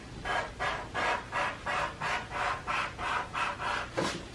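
A pen scratching across paper in quick short strokes, about three a second, as straight lines and stair steps are drawn.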